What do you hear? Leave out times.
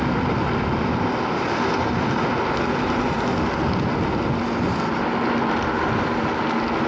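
Segway Ninebot Max G2 electric scooter riding at speed on a coarse path: steady tyre rumble and wind on the microphone, with a faint steady hum from the scooter underneath.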